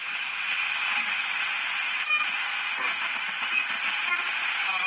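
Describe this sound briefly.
Static hiss from a 12-band portable radio receiver's speaker as its FM tuning wheel is turned by hand between stations, with a few brief snatches of sound breaking through the noise.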